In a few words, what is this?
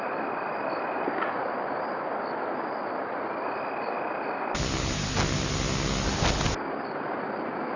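hiss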